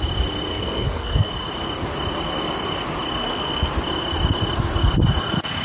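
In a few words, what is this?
cricket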